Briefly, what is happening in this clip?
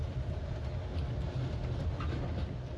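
Diesel engine of a GE Dash 8-32BWH passenger locomotive running under power, heard close behind the locomotive.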